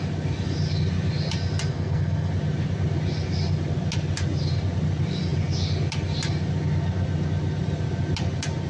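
Click-type torque wrench clicking four times on connecting rod cap bolts, each a sharp double click about a quarter second apart as the wrench breaks over at its set 100 ft-lb. A steady low hum runs underneath.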